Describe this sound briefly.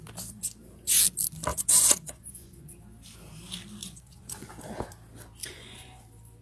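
Hands handling small objects right at the phone's microphone: a run of clicks, scrapes and rustles.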